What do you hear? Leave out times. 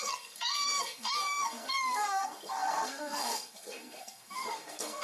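Three-week-old Redbone Coonhound puppies yelping and whimpering.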